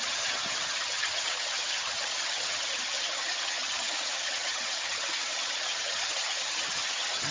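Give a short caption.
Steady rush of water pouring from a stone wall into a canal, an even splashing flow that does not change.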